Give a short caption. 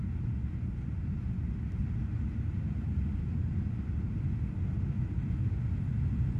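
Steady cabin drone of a Fokker 50's turboprop engines and propellers in flight.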